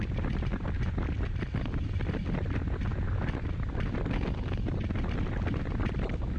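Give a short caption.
Wind buffeting the microphone of a moving motorcycle: a loud, steady rumble of noise with no breaks.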